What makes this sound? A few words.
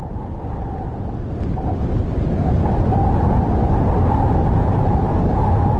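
rumble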